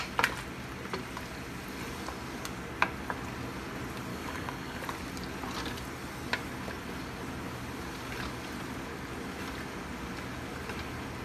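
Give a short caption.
Pot of water with black glutinous rice boiling, a steady bubbling as a wooden spoon stirs it, with a few sharp knocks of the spoon against the metal pot.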